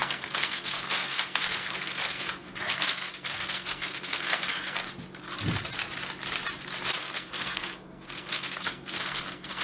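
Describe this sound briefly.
Aluminum foil crinkling and crackling as hands press and crimp it down over the rim of a disposable aluminum baking pan, a dense run of irregular crackles with a few brief pauses.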